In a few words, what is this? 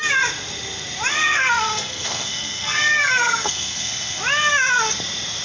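cat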